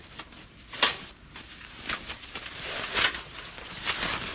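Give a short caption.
Rustling and sharp knocks from handling kindling and firewood at a wood-burning fire grill.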